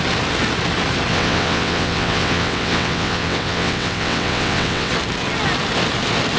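Heavy rain beating on a car's windshield and roof, heard from inside the cabin as a steady, dense hiss.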